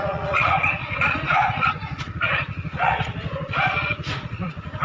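A dog barking repeatedly, two or three short barks a second, over a low steady rapid throb.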